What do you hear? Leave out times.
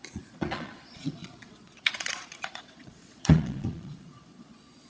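A few light clicks and taps of things being handled.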